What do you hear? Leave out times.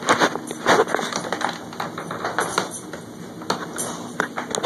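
A dog eating from and nosing at its food bowl: irregular small clicks, taps and rattles of kibble and bowl.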